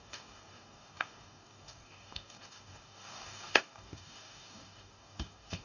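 Scattered light taps and clicks from a cat teaser toy on a string being flicked about and bouncing on a foam floor mat, with one sharp click about three and a half seconds in, just after a soft brushing sound.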